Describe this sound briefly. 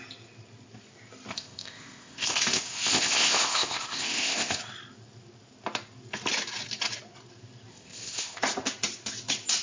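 Kitchen handling noises while making homemade flour clay.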